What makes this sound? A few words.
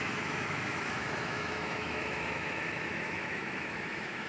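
motorcycle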